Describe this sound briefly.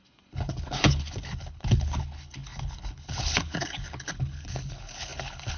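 A sealed trading-card hobby box being unwrapped and opened by gloved hands: crinkling and tearing of wrapping, with scrapes and light taps on the cardboard. The sound is a run of irregular rustles and clicks.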